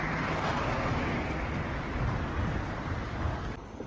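A car passing on the street, its tyre and engine noise loudest at first and fading away over a few seconds; the sound drops off abruptly shortly before the end.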